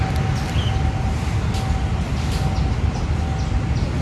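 Outdoor railway-platform ambience: a steady low rumble with short high bird chirps over it and a faint steady tone that breaks off and returns every second or so.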